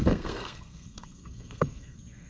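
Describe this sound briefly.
Water sloshing and splashing irregularly around a small boat.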